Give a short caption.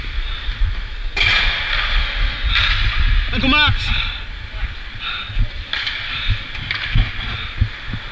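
Ice hockey skates scraping and gliding on rink ice, heard from a helmet-mounted camera over a low rumble.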